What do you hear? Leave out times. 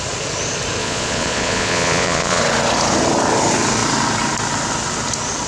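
A vehicle passing.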